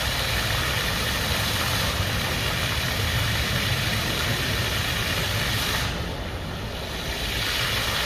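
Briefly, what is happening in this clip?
Water from a multijet floor-level fountain splashing steadily onto the paving as its jets play.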